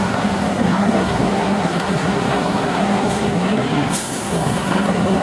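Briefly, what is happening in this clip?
Eight-wheeled trial truck's diesel engine working hard under load, its speed wavering with the throttle.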